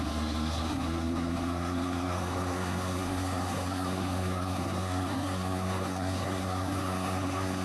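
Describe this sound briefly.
Heavy engine of a borewell drilling rig running steadily at a loud, constant level.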